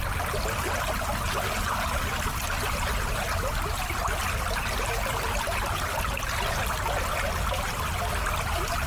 Mont-Saint-Guibert, Belgique - Houssière river
The Houssière river, flowing in the small and quiet village of Hévillers.
Mont-Saint-Guibert, Belgium, 14 August 2016